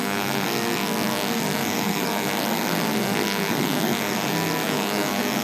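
Steady electrical hum and hiss, unchanging throughout, with no other sound.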